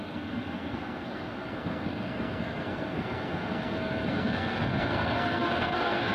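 Trenitalia E402B electric locomotive hauling a passenger train, approaching: its running noise and a steady whine grow evenly louder as it nears.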